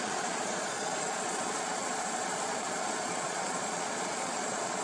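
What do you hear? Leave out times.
Hand-held gas brazing torch flame burning with a steady hiss as it heats a copper pipe joint to brazing temperature while filler rod is melted in.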